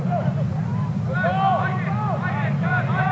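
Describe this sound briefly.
Field-level sound of a soccer match in play: players' distant shouts and calls over a steady low background rumble.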